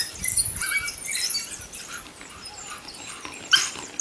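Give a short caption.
Pack of African wild dogs calling in rapid series of short, high-pitched twittering calls while they hold a leopard treed.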